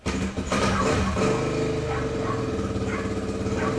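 Kawasaki KLX700R dirt bike engine starting up. It fires about a quarter second in, revs briefly, then settles into a steady idle.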